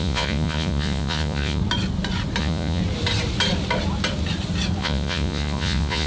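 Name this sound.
spatula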